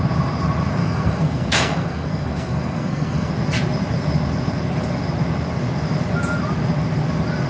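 Steady low roar of a glassblowing studio's gas-fired furnace and glory hole burners, with a couple of sharp clicks from tools.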